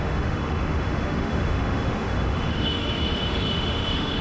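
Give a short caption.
City street traffic: a steady rumble of cars and buses, with car horns honking a few times.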